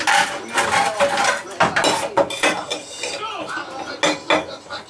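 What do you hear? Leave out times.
Irregular sharp clacks and knocks of speaker magnets being handled against each other and a small CRT television's case and screen.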